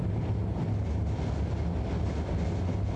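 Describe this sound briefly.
Tram running along its track: a steady low rumble of wheels and running gear on the rails, with scattered faint clicks from the wheels.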